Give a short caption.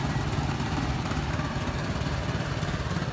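Small engine driving a sugarcane juice press, running steadily with a continuous low drone.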